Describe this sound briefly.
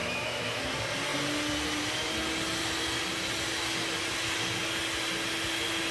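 Electric hand mixer running, its beaters whipping instant coffee, sugar and water into foam in a glass bowl.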